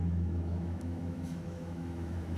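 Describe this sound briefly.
Hydraulic elevator's pump motor running as the car rises.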